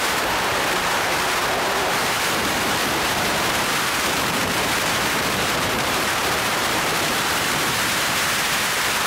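Loud, steady cabin noise of a small helicopter in flight: engine and rotor noise mixed with the rush of air.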